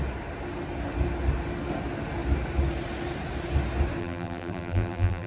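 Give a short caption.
New metro train running at speed past an underground platform.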